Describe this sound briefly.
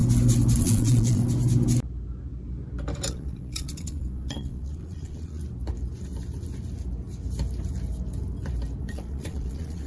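Sesame seeds shaken from a shaker onto noodles, a quick patter of small clicks over a steady hum.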